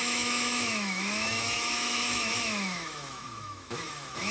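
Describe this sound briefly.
Countertop blender motor blending blueberries in almond milk, loud, in two runs.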